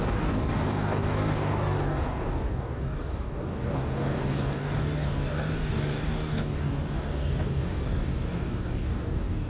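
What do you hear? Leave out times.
Two sharp knocks like vehicle doors slamming shut.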